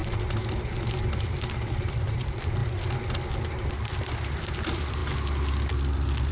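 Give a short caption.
Bicycle rolling along a bike path: a steady low rumble with frequent small rattles and clicks.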